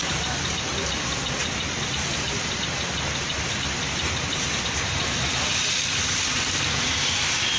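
Steady engine rumble and hiss heard inside a bus cabin, the stopped bus's engine running, growing a little louder about five and a half seconds in.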